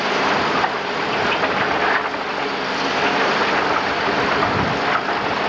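Vince Hagan horizontal concrete mixer running: a steady, dense rushing noise over a low, even hum.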